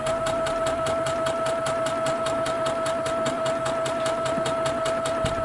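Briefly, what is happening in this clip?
Electric domestic sewing machine stitching a straight seam through tulle net: a few soft clicks.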